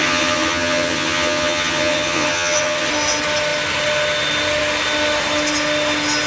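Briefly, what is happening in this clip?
CNC multi-spindle mortising machine running, its router spindles giving a steady hum over a constant rushing noise as the bits cut mortises into wooden rails.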